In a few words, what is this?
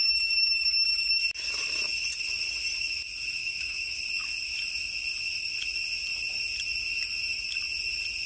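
insect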